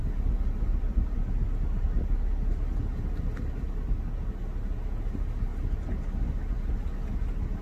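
Steady low outdoor rumble with no clear calls from the geese or ducks.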